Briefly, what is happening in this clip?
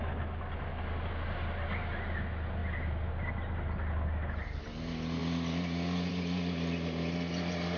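ATV engine running steadily under load as it pulls a disc plow through soft, wet soil.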